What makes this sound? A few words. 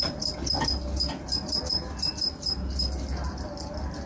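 cricket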